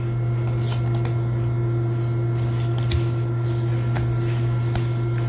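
Trading cards being handled and swapped from one to the next, a few soft clicks and slides, over a steady low hum.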